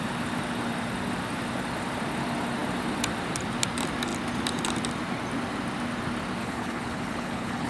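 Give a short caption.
Steady background noise with a constant low hum, unchanging throughout, with a few faint ticks.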